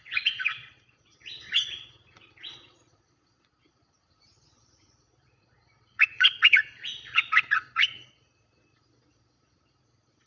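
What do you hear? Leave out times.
A bulbul singing in short, rapid, bubbling phrases, about seven in all with pauses between them.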